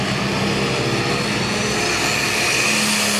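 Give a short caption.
Limited pro stock pulling tractor's turbocharged diesel engine running hard at high, steady revs under load down the track.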